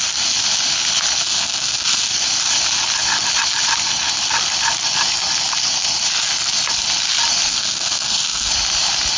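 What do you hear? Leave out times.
Fried rice and lettuce sizzling steadily in a hot skillet on a gas camp stove while being stir-fried with a wooden spatula, with many small clicks scattered through the sizzle.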